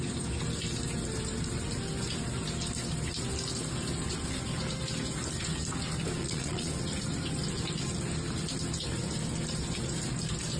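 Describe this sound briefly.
Shower water running steadily and spattering into a bathtub, with small splashes and drips.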